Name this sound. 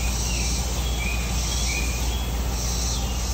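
insects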